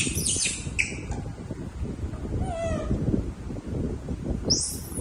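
Baby macaques giving short, high-pitched squeals, a cluster of them just after the start and one more near the end. Under them is a low, continuous crackling and scraping of a knife working into a fibrous fruit husk in a wicker basket.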